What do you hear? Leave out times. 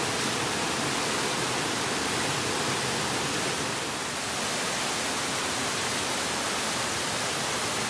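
Steady rush of falling water from a mountain stream's cascades and waterfalls.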